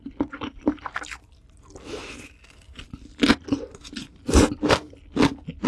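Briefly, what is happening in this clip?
Close-miked eating of spicy seafood ramyeon.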